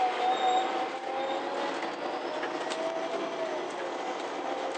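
MAN Lion's City G articulated city bus under way, heard from inside: a running whine that wavers up and down in pitch over a noisy bed, with small clicks and rattles.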